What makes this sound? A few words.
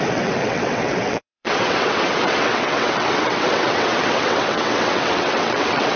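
rushing water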